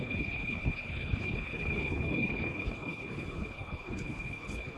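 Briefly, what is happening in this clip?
Distant USAF F-35A's Pratt & Whitney F135 jet engine running on the runway: a steady high whine over an uneven low rumble.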